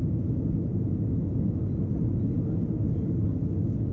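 Airbus A320 cabin noise in the climb after take-off: the jet engines and airflow heard through the fuselage as a steady, low rumble with no breaks.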